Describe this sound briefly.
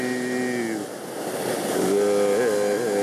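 Male Carnatic vocalist improvising in raga Bhairavi.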